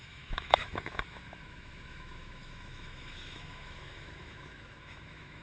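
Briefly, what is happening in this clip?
Steady low rumble of a motorbike taxi's small engine and surrounding traffic heard from the pillion seat, with wind on the microphone.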